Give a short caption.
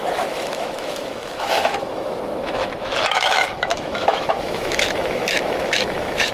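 Fish and clams simmering and sizzling in a steel frying pan over a wood fire.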